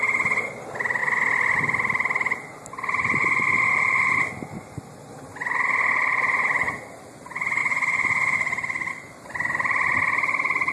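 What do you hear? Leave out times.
Tree frogs calling at night.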